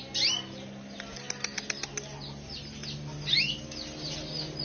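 Caged canaries giving short falling chirps, twice. Between them, about a second in, comes a quick run of light clicks as a bird flutters its wings in the cage. A steady low hum runs underneath.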